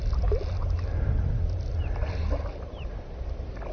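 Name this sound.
water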